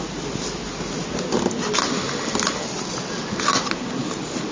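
A few sharp clicks of handling noise over faint room hiss, the loudest about three and a half seconds in.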